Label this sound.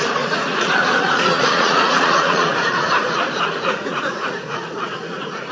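audience laughter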